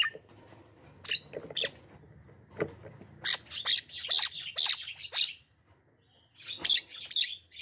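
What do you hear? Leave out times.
Javan myna calling in repeated bursts of rapid harsh chatter and clicks, with a few falling whistled notes, the phrases separated by short pauses.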